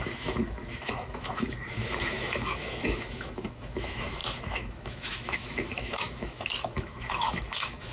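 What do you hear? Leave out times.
Close mouth sounds of a man biting and chewing a soft biscuit-wrapped sausage, egg and cheese roll-up: faint, irregular wet chews with small clicks and smacks.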